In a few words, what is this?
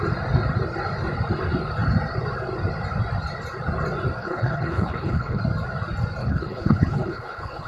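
background noise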